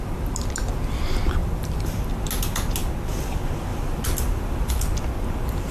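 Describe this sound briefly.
Computer keyboard keystrokes in short, irregular groups, a few keys at a time, as a short field name is typed, over a low steady hum.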